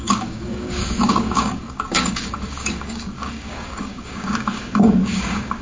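Small clicks, clinks and scrapes of a fuse carrier with brass contacts being handled and pushed into its base, with a sharper knock about four and a half seconds in.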